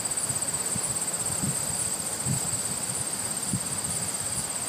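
Field insects trilling steadily, a high, finely pulsing buzz typical of crickets, with a few faint low thumps.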